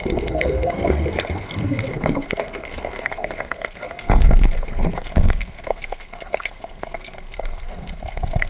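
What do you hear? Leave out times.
Underwater sound picked up by a diver's camera: water swishing.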